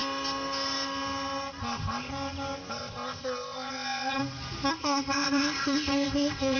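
School bus horns honking as the buses drive past. There are long blasts at first, then a string of short, quick toots from about four and a half seconds in. Underneath is the low rumble of the buses' engines.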